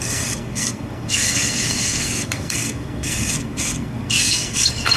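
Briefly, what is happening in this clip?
Small electric motors and gears whirring in on-and-off spurts: the Boe-Bot robot's servo drive and the stripped toy RC car's motor running.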